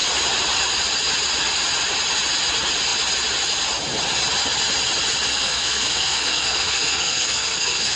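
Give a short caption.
Sandblasting: the abrasive blast nozzle gives a loud, steady hiss.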